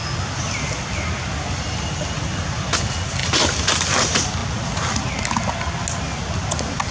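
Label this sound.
ambience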